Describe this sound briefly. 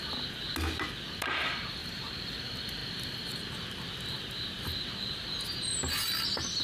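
A steel cleaver chopping peeled garlic on a wooden cutting board.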